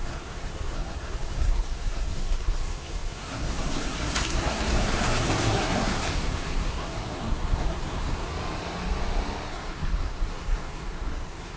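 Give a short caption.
1998 Daihatsu Hijet mini dump truck's 660cc engine driving off and passing close by.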